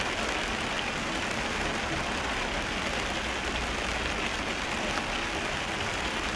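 Car driving on a wet road, heard from inside the car: the steady hiss of tyres on wet asphalt over a low road rumble.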